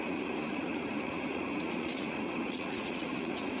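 Steady background hum of a car cabin, with soft rustling of thin Bible pages being leafed through around two and three seconds in.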